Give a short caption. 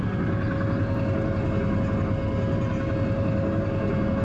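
A steady mechanical drone, like a running motor, with a constant humming tone that stays at one pitch.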